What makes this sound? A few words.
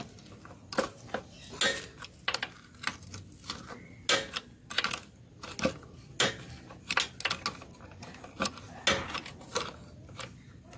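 ratchet wrench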